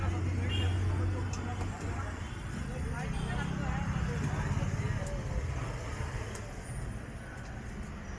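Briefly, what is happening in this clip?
Roadside traffic.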